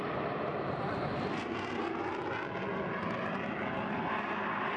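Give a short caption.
Eurofighter Typhoon's twin EJ200 turbofan engines, a loud, steady jet noise as the fighter flies its display, with a slow sweeping, phasing shift in the noise as it moves across the sky.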